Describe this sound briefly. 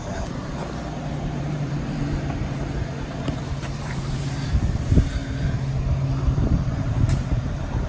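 Steady low rumble of road traffic.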